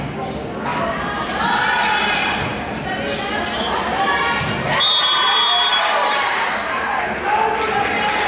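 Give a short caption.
Volleyball rally in a large gym: the ball struck again and again with sharp smacks, players and spectators shouting in the hall.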